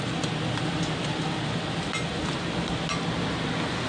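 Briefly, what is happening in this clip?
A metal spoon clinking and scraping against a metal cup as egg-cake batter is scooped out, with three sharp clinks standing out from a few lighter ticks. A steady low hum runs underneath.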